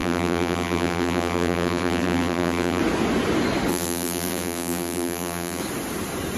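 Steady rumble of New York City subway trains in an underground station, as a train approaches through the tunnel. The level drops a little about four seconds in, and a faint high squeal comes in near the end.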